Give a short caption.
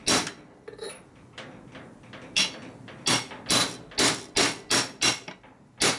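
Hammer striking a steel drive sleeve that sits on a nut, driving a bearing into a Borg Warner T5 five-speed transmission case.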